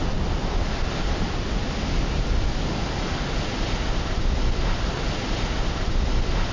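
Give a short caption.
Steady roaring rush of rocket-launch noise blended with the hiss of a water sound-suppression spray, standing in for a Titan LR-87 engine firing on a test stand.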